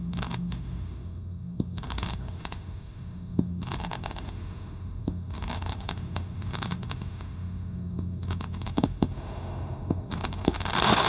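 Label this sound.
Roman candle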